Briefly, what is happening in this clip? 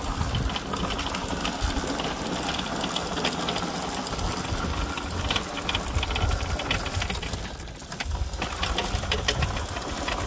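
Electric go kart driven by a car alternator converted to a motor, whirring steadily as it pulls a loaded trailer along wet tarmac.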